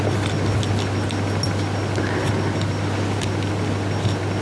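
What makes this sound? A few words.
padlock pins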